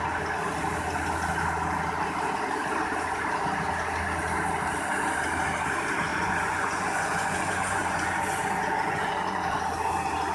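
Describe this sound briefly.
Combine harvester running steadily at work, its engine and threshing machinery giving a continuous low hum as it blows chopped wheat straw out through its chute onto a pile.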